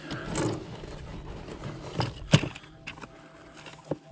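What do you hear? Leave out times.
Handling noises in an aluminum boat: scattered knocks and clicks with some rustling, as a freshly caught bass is unhooked and held and gear is moved about.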